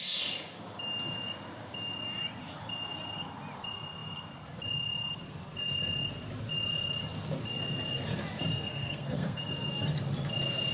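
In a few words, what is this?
crossing signal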